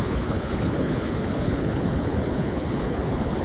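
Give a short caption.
Heavy surf of a rough sea breaking and washing up a sandy beach: a steady rushing wash of water.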